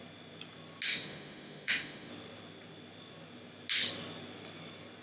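Plastic gift packaging being bitten and pried open: four sharp plastic clicks or snaps, the loudest about a second in and near four seconds in, the last one faint.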